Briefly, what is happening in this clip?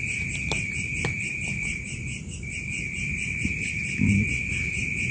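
Night insects trilling steadily.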